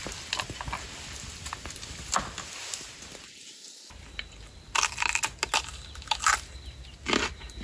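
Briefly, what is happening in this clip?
Crunching bites and chewing of a raw sweet pepper.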